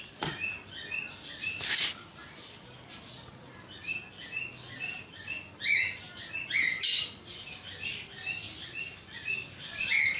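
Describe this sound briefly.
Small birds chirping.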